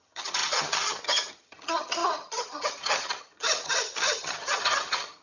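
Toy push-button farm barn sounding off as its duck pops up in the loft window: a rapid run of rasping, clattering bursts, about four or five a second, lasting some five seconds.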